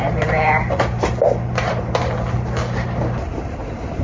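A small dog digging and pawing at a fabric cushion bed, making short scratching and rustling sounds, the loudest about one and a half seconds in. A brief voice-like sound comes near the start, over a steady low hum that stops about three seconds in.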